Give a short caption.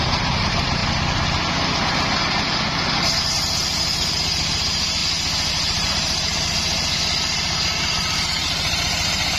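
Homemade engine-driven circular sawmill running steadily while its blade rips a coconut-wood log lengthwise into planks.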